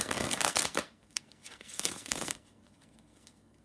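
A deck of tarot cards being riffle-shuffled by hand: a crackling riffle of about a second, then a second riffle starting about one and a half seconds in.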